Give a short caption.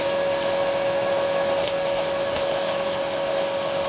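Stick-welding arc from an S-Pro 200 inverter welder burning an LB-52U 2.6 mm basic-coated electrode on steel.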